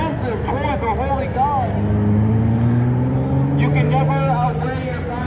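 A car driving past on the street, its engine note rising steadily from about one and a half seconds in as it accelerates. Distant voices are heard over and around it.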